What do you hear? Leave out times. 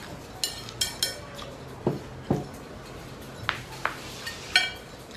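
Scattered clinks of crockery and cutlery on a table, several of them short and ringing.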